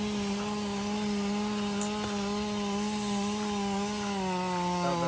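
Chainsaw running steadily at high revs, its pitch dipping slightly for the last second and a half.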